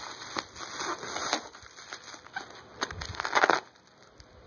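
Plastic bubble wrap crinkling and crackling in irregular bursts as it is handled and pulled about, with a louder burst about three seconds in.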